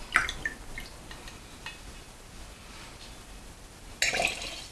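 Water dripping and trickling into a glass, with a few small glass clicks. About four seconds in, a short hissing spurt as the uFlow mini keg's tap is opened and force-carbonated water runs into the glass.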